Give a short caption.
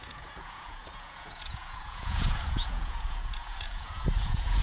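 A large flock of sandhill cranes calling, many rolling, trumpeting calls overlapping in a continuous chorus, with intermittent low rumbles on the microphone.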